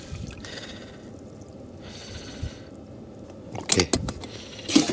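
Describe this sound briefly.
Camp-kitchen handling sounds.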